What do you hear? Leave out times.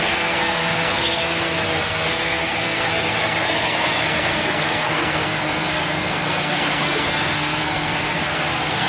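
Large sawmill band saw ripping a log into planks: a steady rasping cut with a whining tone that dips briefly now and then as the blade takes the load.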